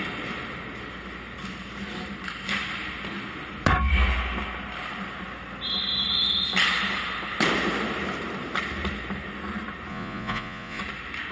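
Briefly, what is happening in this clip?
Ice hockey pucks cracking and knocking off sticks, boards and goalie gear.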